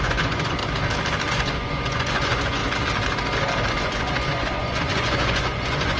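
Steady whirr of a small electric motor with a fine, rapid pulsing to it.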